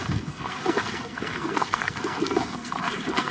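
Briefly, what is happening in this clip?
Water sloshing and splashing around a person's legs as they wade through shin-deep floodwater, in uneven strokes with each step.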